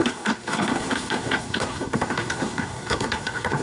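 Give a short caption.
A cloth rubbing and wiping over the hard plastic board of a toy game, with irregular scuffs and small plastic clicks and knocks.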